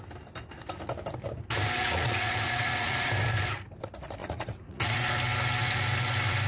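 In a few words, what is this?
hand mixer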